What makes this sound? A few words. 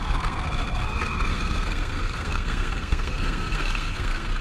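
siren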